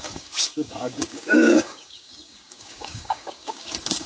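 Chickens clucking, with one short loud call about one and a half seconds in and faint high chirps after it.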